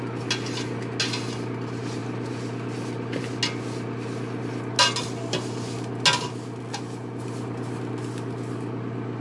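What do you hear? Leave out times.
A slotted spatula scraping and knocking against a stainless steel pot as vermicelli noodles are stirred and toasted in oil, in scattered clicks.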